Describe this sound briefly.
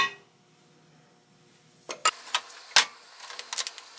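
Kitchen cooking sounds: a few stretches of water running.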